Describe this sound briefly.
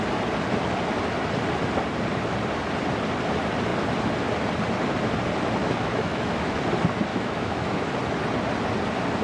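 Fast-flowing water rushing steadily at an even level throughout.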